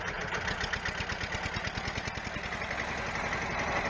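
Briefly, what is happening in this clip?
1964 Deutz D15's single-cylinder air-cooled diesel engine running steadily under the load of pulling a plough, its firing strokes coming evenly.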